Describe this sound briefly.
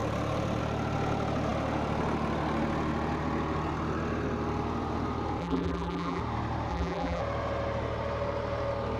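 Escort 355 tractor's diesel engine running steadily under load while pulling a tine cultivator through dry soil.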